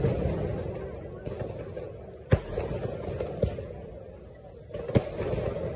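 Diwali sky-shot aerial fireworks bursting overhead: sharp bangs at the start, about two seconds in, once more weaker, and again near the end. Each bang is followed by a rumbling, crackly tail that fades away.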